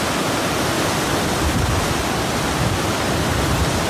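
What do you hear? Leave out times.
River water rushing in a steady, even roar of white-water rapids just below a weir, the flow high and fast. A few brief low bumps stand out now and then.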